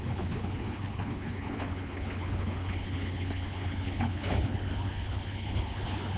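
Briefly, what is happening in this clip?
Heavy truck diesel engine running steadily.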